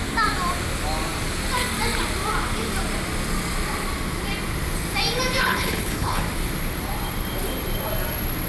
Beitou, Taipei - Below the track
Commuting time, Sony PCM D50 + Soundman OKM II